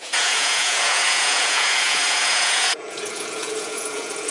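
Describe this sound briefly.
Bedding rustling in a few soft swishes.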